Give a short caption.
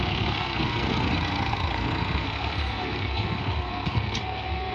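New Holland 3630 tractor's three-cylinder diesel engine running steadily under load as it pulls a land leveler through sandy soil.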